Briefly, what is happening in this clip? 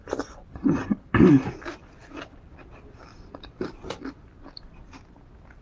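A person biting and chewing crunchy food, crisps and raw carrot, close to the microphone.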